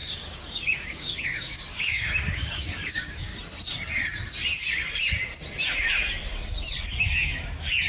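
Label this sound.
birds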